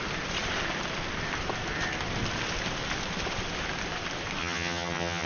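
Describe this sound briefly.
Steady rain falling on trellis foliage and ground, a continuous even patter.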